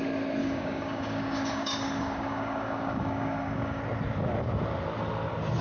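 Large pedestal shop fan running with a steady whir, with a steady hum that cuts off about three-quarters of the way through and a sharp click about two seconds in.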